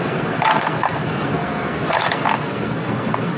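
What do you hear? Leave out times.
Metal utensils clinking and scraping against jars and a flat crepe griddle, in irregular sharp clinks, over a steady background of street noise.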